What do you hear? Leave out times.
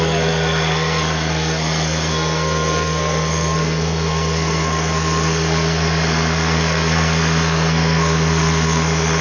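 LS MT125 sub-compact tractor's diesel engine running steadily as the tractor carries brush in its front-loader grapple.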